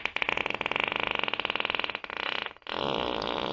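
A person farting in one long, rapidly fluttering fart, which breaks off briefly about two and a half seconds in before a second long fart starts.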